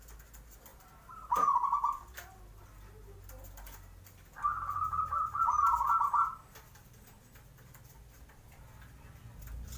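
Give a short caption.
Zebra dove (perkutut) singing its rolling coo.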